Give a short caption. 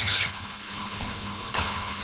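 Boneless chicken frying in ghee in a kadhai being stirred: irregular scrapes of the stirring utensil against the pan.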